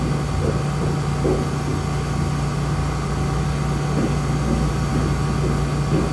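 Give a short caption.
Steady low background hum of room or equipment noise, with a few faint soft ticks.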